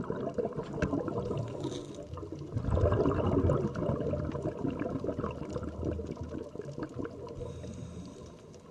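Water rushing and bubbling with small crackles throughout, swelling to its loudest about two and a half seconds in and easing off toward the end.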